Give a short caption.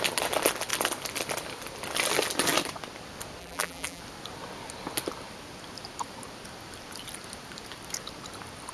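Person chewing gummy bears.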